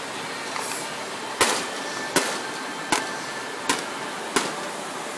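Fireworks going off: a small pop near the start, then five sharp bangs about three-quarters of a second apart, beginning about one and a half seconds in.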